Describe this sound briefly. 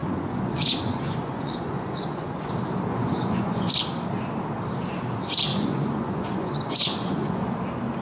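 A lone house sparrow chirping.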